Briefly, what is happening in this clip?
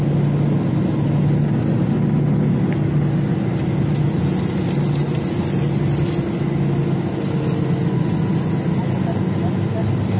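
Steady low engine and road rumble heard from inside a moving bus.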